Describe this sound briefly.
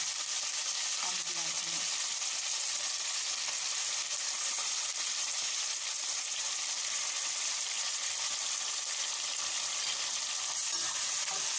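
Raw chicken pieces sizzling in hot oil with sautéed onions in a stainless steel pot, a steady frying hiss.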